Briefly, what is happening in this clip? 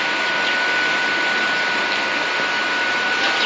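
A bare, caseless desktop PC running.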